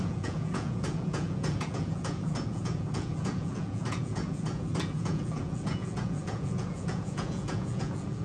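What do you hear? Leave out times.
Mechanical power hammer pounding a red-hot steel pickaxe head in a fast, even run of strikes over a steady motor hum.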